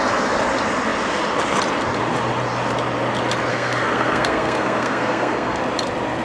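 Strong wind rushing steadily past a cyclist's microphone while riding into gusts, with a low steady hum joining about two seconds in and fading out a few seconds later.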